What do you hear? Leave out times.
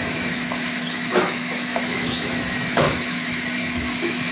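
Small electric gear motors of a homemade robot cart whirring steadily as they drive its wheels.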